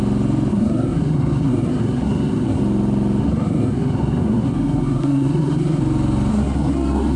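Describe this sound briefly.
Suzuki V-Strom 650's V-twin engine running under way.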